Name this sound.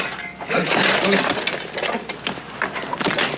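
digging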